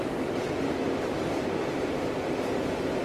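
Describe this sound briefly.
Steady running rumble of a Tvärbanan A32 light-rail tram, a Bombardier Flexity Swift, rolling along its track, heard from inside the car. No clicks or wheel squeal stand out.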